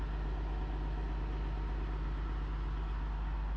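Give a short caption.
Semi truck's diesel engine idling steadily at the pump while diesel runs from the fuel nozzle into its tank.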